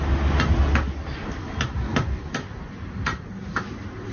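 Heavy butcher's cleaver chopping goat ribs on a wooden chopping block: about eight sharp chops at uneven spacing.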